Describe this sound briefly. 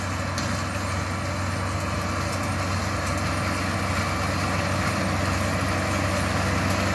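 New Holland tractor's diesel engine running steadily while pulling a Claas round baler through a hay swath.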